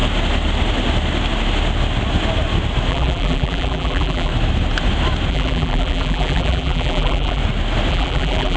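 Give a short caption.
Car ferry's diesel engines running under way with a steady low hum, its propellers churning the water as it pulls away from the quay.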